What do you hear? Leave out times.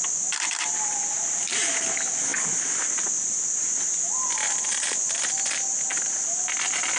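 Steady high-pitched drone of forest insects, with a few short sharp clicks and rustles.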